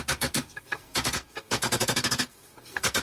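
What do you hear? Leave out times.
Hammer striking steel in a run of sharp metallic blows, some with a short ring.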